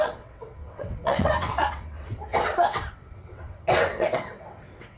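A person coughing and sputtering in four short fits, each a little over a second apart, with a mouth stuffed with marshmallows during the Chubby Bunny challenge.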